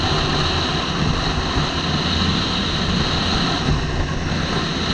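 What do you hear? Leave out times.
Motorcycle engine running steadily on the move, with wind noise over a helmet-mounted microphone.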